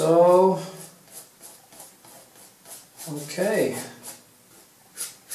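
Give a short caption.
Soft, repeated scratching of a paintbrush stroking oil paint onto canvas.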